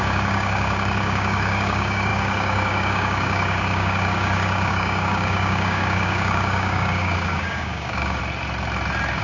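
Sonalika DI 50 tractor's diesel engine running steadily while its hydraulics tip a soil-laden trolley. About seven and a half seconds in, the engine note drops lower and the sound dips briefly before settling.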